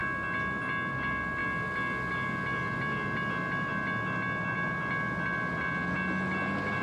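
Railroad grade-crossing warning bell ringing steadily at about three strikes a second over the low rumble of a train. The bell keeps sounding while the crossing gates lift after the train has cleared.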